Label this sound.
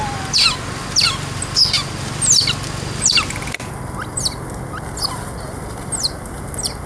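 monkey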